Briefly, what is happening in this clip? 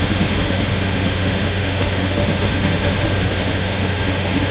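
Home-built 3D printer running mid-print: a steady whir from its cooling fans and stepper motors, with a low hum underneath.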